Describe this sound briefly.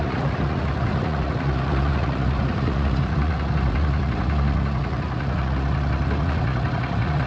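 Pickup truck engine idling steadily while the truck backs a boat trailer down a launch ramp.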